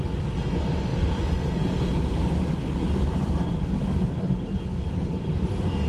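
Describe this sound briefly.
Empty crude-oil tank cars of a freight unit train rolling past at a grade crossing: a loud, steady rumble of steel wheels on rail with clickety-clack over the rail joints.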